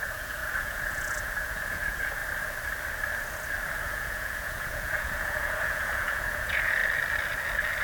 Royal National Park, NSW, Australia - (Spring) Inside The Entrance To Marley Lagoon
A very quiet underwater soundscape at the beginning of Marley Lagoon, I'm sure I would get a lot more sounds if I was able to get deeper into the lagoon. I recorded in this spot nearly a year ago and the sounds are very similar.
Two JrF hydrophones (d-series) into a Tascam DR-680
Wollongong NSW, Australia, 24 September 2014, 15:45